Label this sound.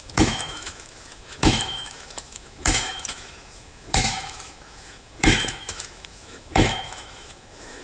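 axe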